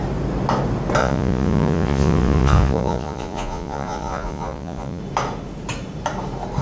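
Metal ladle stirring chickpeas in an iron kadai, clinking against the pan at irregular intervals, over a low steady hum.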